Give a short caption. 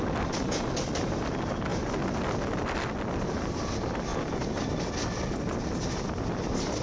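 Mumbai harbour line electric local train running.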